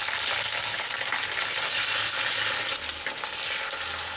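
Beaten egg sizzling in hot oil in a nonstick kadai as it sets into an omelette, with fine crackling throughout, easing a little about three seconds in.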